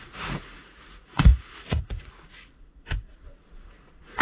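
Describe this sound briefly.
Hatchet chopping and splitting firewood: about seventeen sharp chops at irregular intervals, some in quick pairs.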